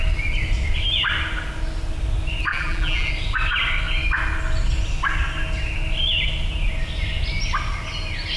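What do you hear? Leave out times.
Wild turkey gobbler gobbling again and again, each gobble a quick rattling burst, through the whole stretch.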